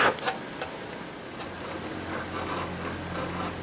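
A short scrape of a small hand blade on wood at the start, followed by a few light ticks, then quiet room tone with a faint low hum.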